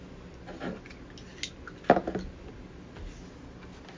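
Scattered light clicks and taps of small hard objects being handled on a tabletop, with one sharp click about two seconds in.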